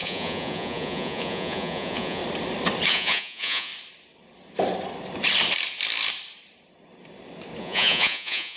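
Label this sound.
cordless drill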